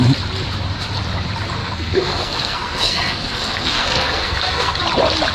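Shallow creek water flowing and trickling around a swimmer drifting with the current, with a steady low rumble underneath. A brief louder sound comes just after the start.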